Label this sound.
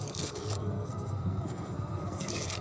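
plastic bag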